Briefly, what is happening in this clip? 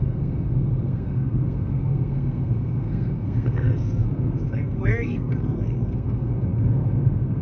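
Steady low road rumble of a car driving, heard from inside the cabin: engine and tyre noise on a wet road.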